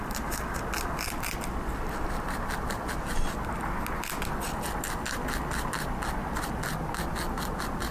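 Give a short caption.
Eastern cottontail rabbit chewing a raw kale stem close to the microphone.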